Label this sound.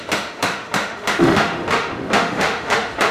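power hammer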